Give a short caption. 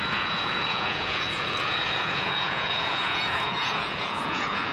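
Cessna Citation business jet's turbofan engines at takeoff power during the takeoff roll: a steady, loud jet rush with a thin high whine held throughout.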